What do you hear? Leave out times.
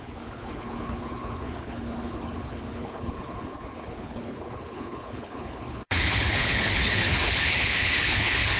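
Shinkansen N700-series trains passing station platforms.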